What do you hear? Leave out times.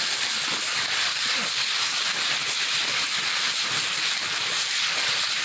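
Meat in sauce sizzling in an iron frying pan over a campfire, a steady loud hiss.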